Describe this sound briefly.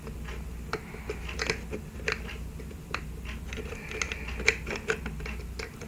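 Small irregular clicks and scrapes of fingers working a flat ribbon cable's plastic connector on the GPIO header pins of a single-board computer in a metal case.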